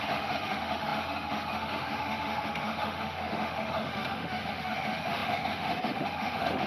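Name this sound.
car engine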